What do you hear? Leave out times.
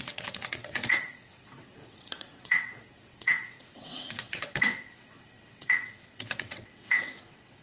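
Computer keyboard and mouse clicks.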